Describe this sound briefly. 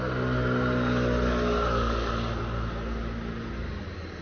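A car passing on the street.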